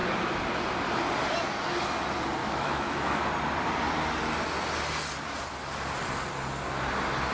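Street traffic: a steady rush of road noise with the low hum of a motor vehicle engine running close by.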